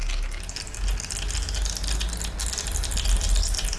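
Used engine oil pouring in a steady stream out of the Kawasaki KX450F's crankcase drain hole into a catch container as the engine drains, over a steady low rumble.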